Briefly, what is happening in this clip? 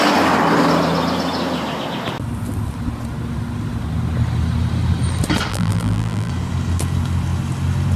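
Cars at a stop-sign intersection: a car passes.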